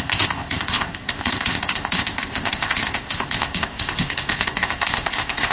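Rapid, irregular clicking, about ten clicks a second, cutting off suddenly near the end.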